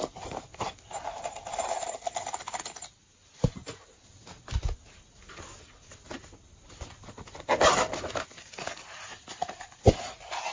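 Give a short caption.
Hands handling hard plastic toy containers: irregular rustling, scraping and clicking of plastic.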